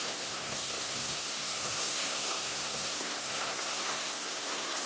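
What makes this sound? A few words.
running water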